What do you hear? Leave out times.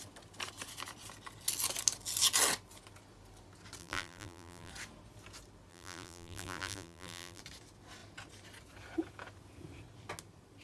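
Paper scraps being handled and torn.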